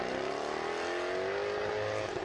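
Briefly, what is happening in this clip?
Jaguar F-Type Project 7's supercharged V8 accelerating hard away, its exhaust note climbing steadily in pitch.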